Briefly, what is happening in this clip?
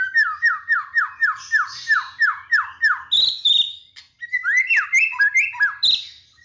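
White-rumped shama (murai batu) singing: a long steady whistle.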